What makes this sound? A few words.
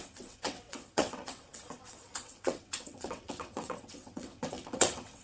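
wooden spoon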